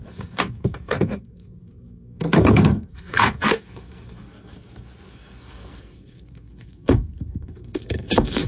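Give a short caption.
A kitchen knife chopping an onion on a plastic cutting board.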